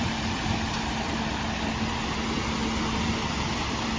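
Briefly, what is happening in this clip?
Concrete mixer truck's engine running steadily with a constant hum while it discharges concrete down its chute.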